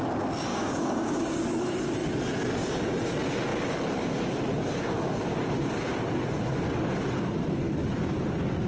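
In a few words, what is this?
jet engine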